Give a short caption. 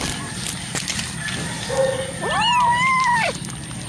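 Kitten meowing.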